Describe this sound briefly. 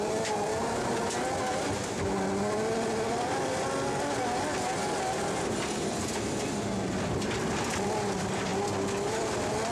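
A BMW M3 rally car's engine heard from inside the cabin.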